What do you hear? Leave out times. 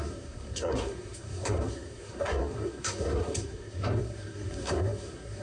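Siemens iQ700 washing machine drum turning slowly in the smartFinish steam programme, tumbling a shirt.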